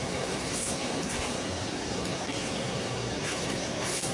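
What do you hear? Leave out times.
Scattered crunches and clicks of crushed stone being handled on a gravel pile, over a steady outdoor hiss.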